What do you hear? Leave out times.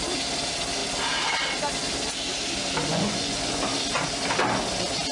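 The Iron Horse steam locomotive hissing steam steadily as it stands in steam, with faint voices in the background.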